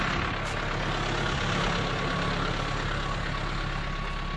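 Massey Ferguson farm tractor's diesel engine running steadily.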